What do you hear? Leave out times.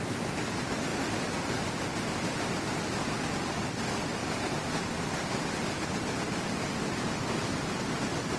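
River in flood: fast, muddy floodwater rushing and churning in a loud, steady rush with no letup.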